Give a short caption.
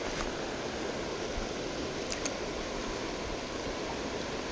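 Fast river current rushing steadily through rough, broken water, with a few faint ticks.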